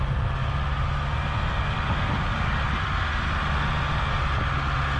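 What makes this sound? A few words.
tractor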